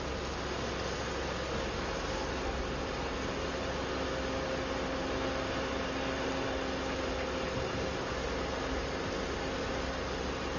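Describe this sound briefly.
Tractor running with its Dücker DUA boom-arm flail mower working: a steady mechanical drone with a constant whine.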